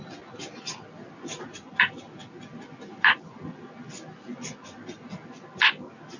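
Fresh ginger being peeled by scraping its skin with the back of a spoon on a plastic cutting board: a run of light, quick scrapes, with three sharper taps, about one and a half seconds in, near the middle and near the end.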